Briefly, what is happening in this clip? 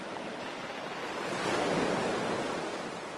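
Sea surf breaking onto a pebble beach.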